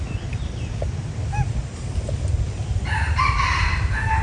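A rooster crowing once, about two and a half seconds in, a single call of roughly a second and a half.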